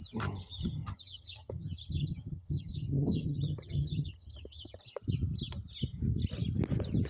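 Small songbirds chirping and singing, with many short calls overlapping throughout, over an irregular low rumble and a sharp click near the end.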